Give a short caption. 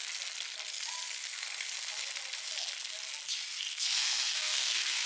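Food sizzling and frying in a hot pan: a steady, crackling hiss that shifts abruptly in level a few times.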